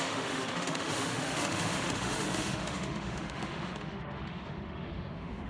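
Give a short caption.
F-16 fighter jet passing.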